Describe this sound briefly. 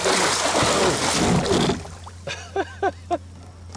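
A big blue catfish thrashing and splashing at the surface beside a kayak, fighting the line as it is brought in by hand.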